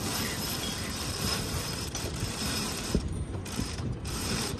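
Sail halyard being hauled by hand, the rope running through the mast's pulley blocks as the sail is hoisted, with a steady rasping.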